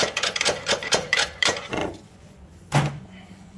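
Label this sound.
ratchet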